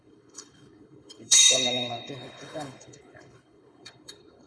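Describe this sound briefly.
Small metallic clicks and taps of hand tools working the tamper switch on a fire-sprinkler gate valve.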